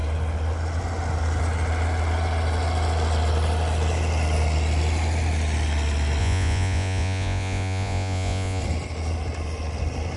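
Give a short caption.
Zetor 16145 tractors' six-cylinder turbo diesel engines running steadily under load while pulling field cultivators, a deep continuous drone.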